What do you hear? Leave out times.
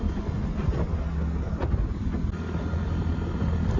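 Yamaha Mio motor scooter running steadily at cruising speed: a continuous engine drone mixed with wind and road rumble from riding over an uneven road.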